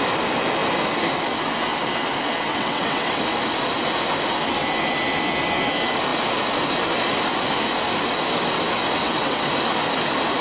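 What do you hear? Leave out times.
Electric heat gun running steadily, its fan blowing hot air with a constant high whistle, shrinking heat-shrink tubing over soldered wire joints.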